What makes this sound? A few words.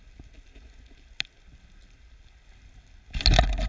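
pole spear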